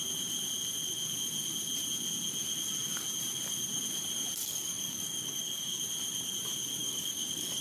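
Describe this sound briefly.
Insects calling in one unbroken, high-pitched tone, with a few faint clicks over a low background rumble.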